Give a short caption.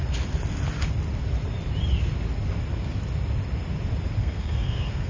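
Outdoor forest ambience.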